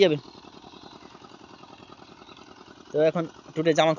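A small engine running steadily in the background with a rapid, even putter, under a child's voice briefly at the start and again near the end.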